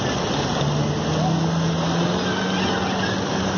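Beach ambience of wind, lapping water and distant voices, with a motorboat engine's steady hum that comes in about half a second in and rises slightly in pitch.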